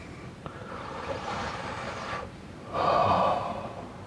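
A person breathing close to the microphone: a long, faint breath, then a louder, shorter breath about three seconds in.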